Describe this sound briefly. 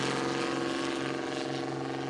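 Diesel pickup truck's engine at full throttle pulling a weight-transfer sled.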